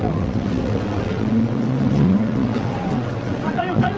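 Twin outboard motors on a center-console boat running hard through choppy water, the engine note rising about halfway through, over the steady rush of water and spray.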